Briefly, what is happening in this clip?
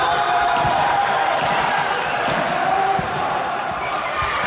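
A volleyball being bounced on a sports-hall floor and struck.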